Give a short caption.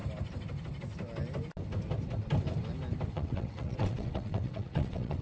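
Boat engine running at low speed: a steady low drone with a fast, even knock.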